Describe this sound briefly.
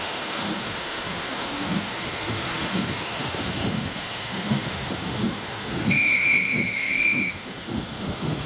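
Double-headed steam locomotives starting a train: a loud steady hiss of escaping steam, typical of cylinder drain cocks open on starting, over exhaust beats that quicken as the train gets under way.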